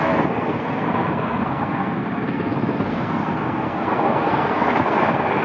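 Steady rushing noise of wind and sea water, with no distinct events.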